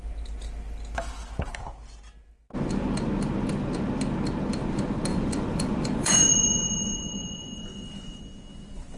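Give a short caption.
Kitchenware and utensils handled.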